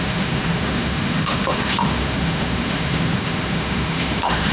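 Tomato stew base sizzling in oil in a pot as hot pepper is scraped in from a plastic bowl, with a few light clicks of the utensil against the bowl and pot, the sharpest near the end.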